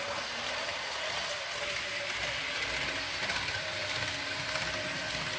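Märklin model electric train running over C-rail track: a faint steady rattle of wheels on rail with a thin motor whine.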